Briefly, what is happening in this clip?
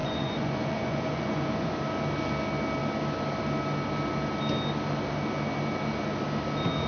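Okuma LB 300M CNC lathe running under power.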